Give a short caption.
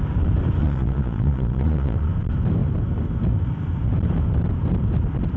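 Steady wind rushing over the microphone of a moving Yamaha Sniper 150 motorcycle, with the engine and road noise running underneath.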